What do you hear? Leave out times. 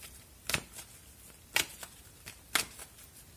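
Oracle cards being handled.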